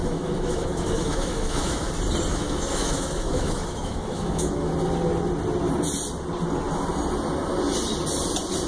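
Cabin noise inside a 2009 Orion VII transit bus under way: steady engine and road rumble, with a few short clicks or rattles from the interior fittings.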